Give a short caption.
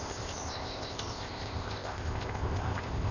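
Steady rushing of a small stream running nearby, with a low rumble under it and a few faint clicks.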